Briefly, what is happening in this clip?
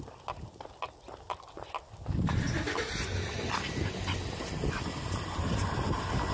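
Pomeranians walking on a concrete sidewalk: light, irregular clicking of their claws and leash hardware.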